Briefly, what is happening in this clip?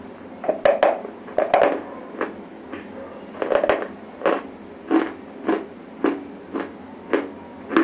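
Dry grey clay being chewed right at the microphone.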